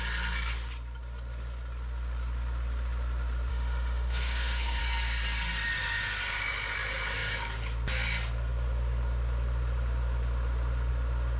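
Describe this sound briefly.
A steel bolt spun in a drill and ground against a running grinding wheel, rounding its cut end into a replacement brake pushrod. The grinder's motor hum runs steadily throughout, and the harsh high grinding noise comes in four spells.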